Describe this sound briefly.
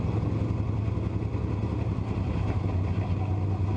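Dirt modified race car's engine heard from inside the cockpit, running hard at racing speed on a dirt oval.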